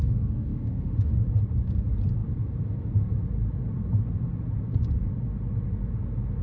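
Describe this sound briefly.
Car pulling away from a stop and driving on.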